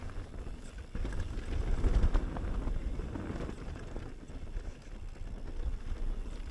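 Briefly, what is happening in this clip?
Mountain bike ridden down a rough trail: tyres rumbling over dirt and rock, with frequent rattles and knocks from the bike and wind buffeting the action-camera microphone.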